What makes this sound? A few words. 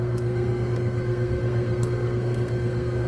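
hum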